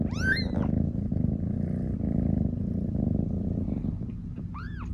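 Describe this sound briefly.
Calico kitten purring steadily while being massaged, a sign of contentment.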